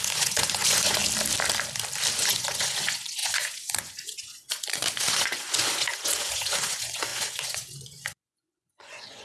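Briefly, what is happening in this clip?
Wet cornstarch chunk coated in blue iron oxide being squeezed and crushed by hand in water, a loud stretch of squelching, splashing and crackling.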